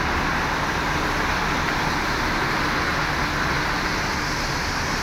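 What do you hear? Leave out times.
Diesel bus engine idling steadily, with street traffic noise.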